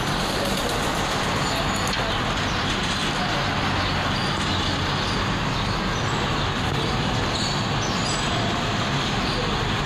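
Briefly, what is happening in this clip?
Feral pigeons cooing over a steady hum of city traffic.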